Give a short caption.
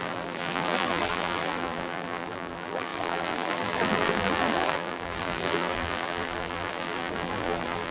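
Ocean waves washing on a shore.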